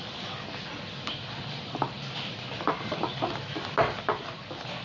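Wire whisk stirring thick, wet bread dough in a bowl, with scattered clicks and taps as the whisk knocks against the bowl; the sharpest knock comes about three and a half seconds in.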